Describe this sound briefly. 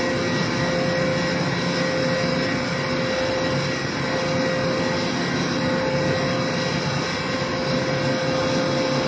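HBL630 double-cylinder horizontal bagging straw baler running while it pushes out a finished bale: a loud, steady machine hum with a clear high whine held at one pitch throughout.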